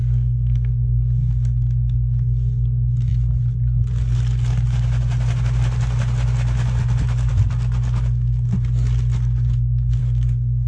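Plastic zip-top bag crinkling as walleye pieces are worked in crushed Hot Cheetos, then shaken for about four seconds in a dense rustle of crumbs and plastic. A steady low hum runs underneath throughout.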